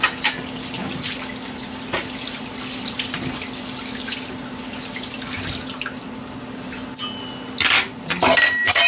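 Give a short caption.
Kitchen tap running into a stainless sink while dishes are rinsed, over a steady low hum, with a few scattered clinks.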